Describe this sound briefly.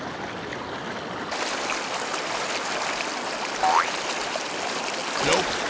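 Shallow stream water running over stones, a steady rushing noise that changes abruptly a few times as clips are joined.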